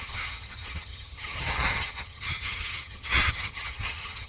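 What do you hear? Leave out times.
Wind rumbling on the microphone.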